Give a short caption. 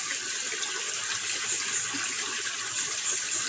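Forest ambience: a steady high-pitched hiss with no distinct calls or events.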